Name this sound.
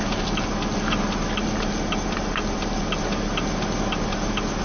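turn signal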